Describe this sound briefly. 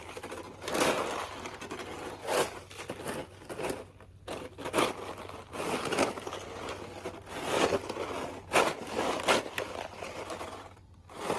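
Plastic snow shovel being shoved along pavement, cracking and scraping up a thin sheet of ice into crunching shards.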